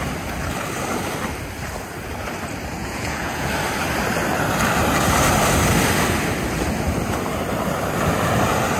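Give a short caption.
Small ocean surf breaking and washing up a sandy beach, the sound swelling and easing as each wave comes in, with wind buffeting the microphone.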